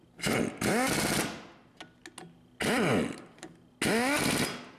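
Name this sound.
impact wrench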